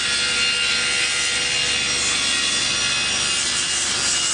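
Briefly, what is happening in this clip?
Table saw ripping a thick walnut board on edge, a steady sawing noise of the blade in the wood.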